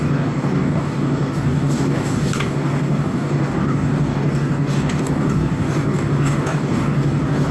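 A steady low hum, with a few short, sharp snips of scissors cutting through a folded sheet of paper.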